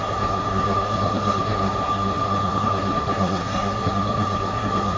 Köln, Richmondstr. / Breitestr. - rotating signpost
signpost with rotating advertising and clock on top. interesting sounds coming out of a little hole in the post. quiet street at midnight, sundday night.
Cologne, Germany, 30 January 2011